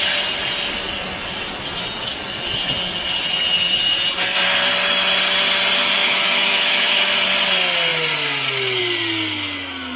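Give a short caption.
Angle grinder with a thin 1/16-inch cutoff disc running at full speed.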